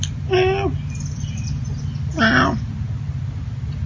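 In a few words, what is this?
cat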